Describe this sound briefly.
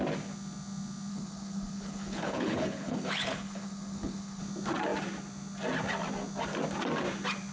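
Hands working on the taut fabric covering of a light-aircraft wing while fitting wire rib clips: irregular rustles, scrapes and small clicks.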